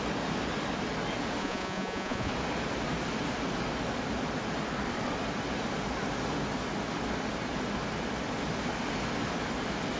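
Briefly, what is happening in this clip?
Loud, steady rush of wind and choppy sea.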